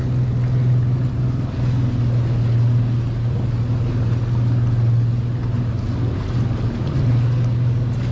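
Outboard motor of a bass boat running at a steady cruising speed, a constant low hum, with water rushing and splashing along the hull.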